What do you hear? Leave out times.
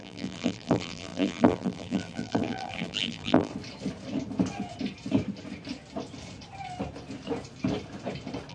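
Pestle (ulekan) crushing and grinding sambal in a cobek mortar.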